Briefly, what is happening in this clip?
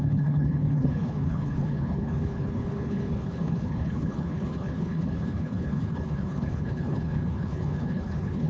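Inside a Volgabus 5270G2 city bus under way: its Yuchai YC6L280N-52 compressed-natural-gas six-cylinder engine drones steadily, the pitch climbing slowly and growing louder as the bus gathers speed.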